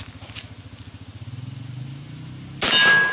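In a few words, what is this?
revolver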